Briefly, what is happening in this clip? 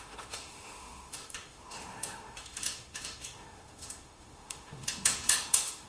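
Small metal parts clinking and tapping as a homemade bellcrank of bent metal, bolts and a cut aluminium arm is handled and held against a car's door frame. Scattered light clicks.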